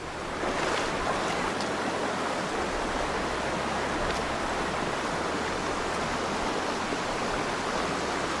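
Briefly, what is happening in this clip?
Waterfall.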